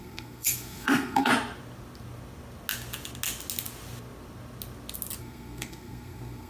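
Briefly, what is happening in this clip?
Cooked crab leg shells cracking and snapping as they are broken open by hand.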